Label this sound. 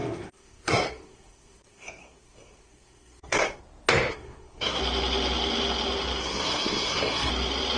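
drill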